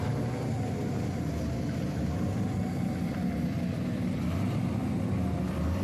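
Modified cars' engines idling with a loud, steady low rumble as they creep forward in a queue on the track.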